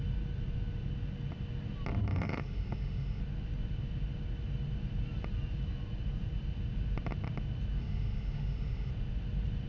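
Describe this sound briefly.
Cabin sound of a Ryanair Boeing 737-800 on final approach: a steady drone of engines and airflow with fixed whining engine tones over it. A few brief, louder noises break through.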